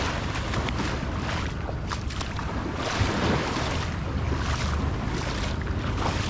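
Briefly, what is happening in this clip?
Small waves lapping on a sandy shore.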